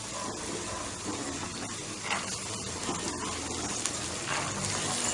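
Onions, green chillies and soaked green peas sizzling steadily in hot ghee in a pressure cooker pan.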